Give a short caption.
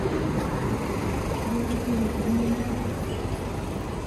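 City street ambience: a steady hum of road traffic and general street noise.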